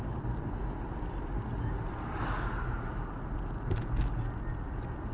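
Car driving, heard from inside the cabin: steady low engine and road rumble, with a brief rise in hiss about two seconds in and a few light clicks near the end.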